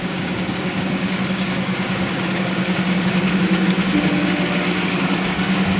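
Model trains running on a layout: a steady electric motor hum with an even whirr.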